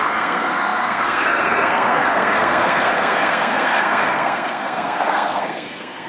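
A radio-controlled model jet's engine at full power on its takeoff run: a loud, steady rushing jet noise with a faint high whine. About five seconds in, its pitch drops and it fades as the jet climbs away.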